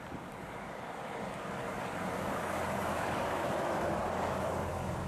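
Lorry's diesel engine running at steady revs, getting steadily louder as the truck draws near, with a rising rush of road and tyre noise.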